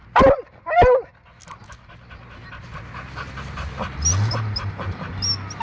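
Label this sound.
dog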